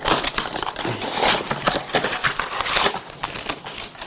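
Trading card packaging being handled and opened: plastic and foil wrappers crinkling and tearing in a dense run of crackles. The sharpest crackle comes about a quarter second in.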